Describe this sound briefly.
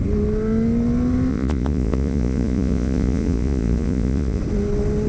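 2000 Yamaha R1's inline-four engine under hard acceleration: a rising pitch.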